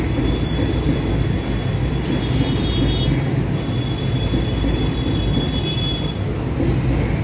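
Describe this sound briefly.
Steady deep rumbling background noise, with a whiteboard marker squeaking in short high-pitched strokes that come and go as it draws lines.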